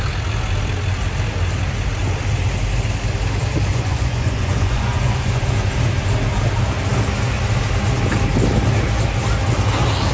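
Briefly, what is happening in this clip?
Car engine running steadily, a continuous low rumble.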